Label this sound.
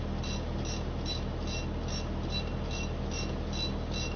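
tractor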